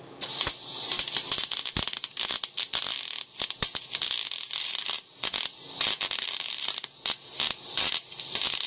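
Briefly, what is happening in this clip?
Stick arc welding on steel.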